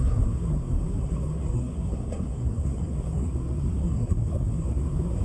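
Cabin noise inside a BMW 528i on the move: the M52B28 straight-six engine together with tyre and wind rumble, steady and loud.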